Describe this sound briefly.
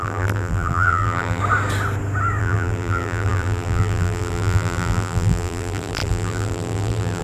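Birds cawing.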